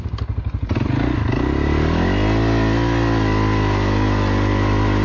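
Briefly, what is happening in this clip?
ATV engine running under throttle.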